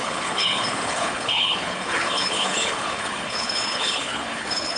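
Broad-gauge passenger train running away on curved track: a steady rumble of wheels on rails, with several short high-pitched squeals, the loudest about half a second and one and a half seconds in.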